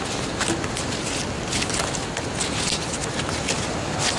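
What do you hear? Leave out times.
Black strips being pulled and knotted around a bamboo pole by hand: irregular rustling with scattered sharp crackles and clicks.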